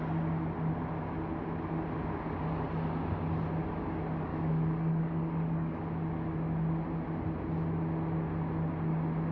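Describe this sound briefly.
Engine of concrete-pouring machinery running steadily at one constant speed, a continuous drone.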